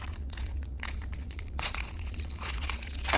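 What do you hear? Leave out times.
Foil wrapper of a Donruss football card pack being torn open and crinkled by hand: a run of sharp crackles.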